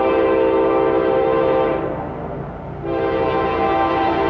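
Approaching CSX freight locomotive sounding its air horn, a chord of several steady notes: one long blast that ends about two seconds in, then another starting a second later. Under it runs the low rumble of the train.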